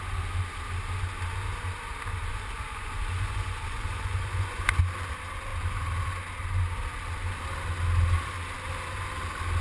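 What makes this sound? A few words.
go-kart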